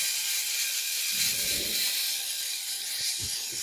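Steady hiss with low rubbing and knocking noises about one and a half seconds in and again near the end, typical of a phone being handled and moved while recording.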